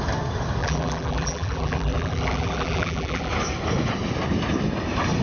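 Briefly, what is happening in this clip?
Steam locomotive-hauled train running past on the rails: a steady, dense running and wheel noise with scattered light clicks.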